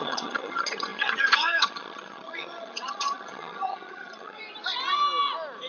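Wrestling coaches shouting, unintelligible, with two longer shouts about one and a half and five seconds in, and a few sharp clicks between them.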